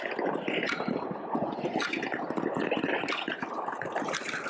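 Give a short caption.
Ice skates scraping and gliding across frozen lake ice, with many short sharp cracks and pings from the ice as it "talks" under the skaters' weight.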